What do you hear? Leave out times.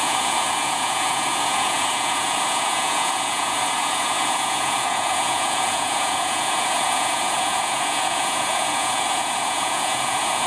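Portable gas torch flame burning with a steady, loud hiss while it heats a copper pipe joint to melt a copper-phosphorus brazing rod.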